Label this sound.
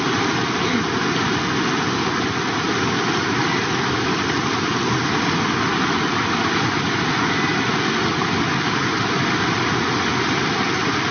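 rushing water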